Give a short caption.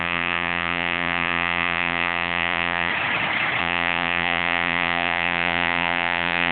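Scania four-axle tipper truck's diesel engine running at low speed as the truck crawls through mud, growing steadily louder as it approaches.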